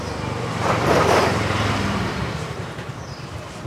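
Motor traffic: a steady low engine hum, with a louder swell of vehicle noise about a second in that fades away, as of a vehicle passing.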